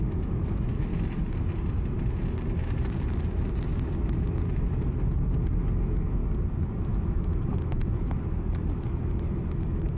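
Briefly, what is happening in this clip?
Steady low rumble of a car's engine and tyres on the road, heard from inside the moving car's cabin.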